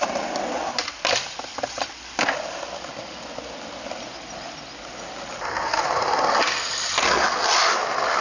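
Skateboard wheels rolling on pavement, with several sharp clacks of the board in the first two and a half seconds. The rolling grows louder about six seconds in, with another sharp hit near seven seconds.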